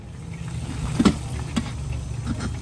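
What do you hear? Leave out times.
Light, scattered clicks and taps of a fork against a metal serving tray as pieces of fried fish are moved, over a low steady hum.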